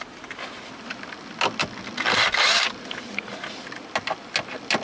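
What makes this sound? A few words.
impact driver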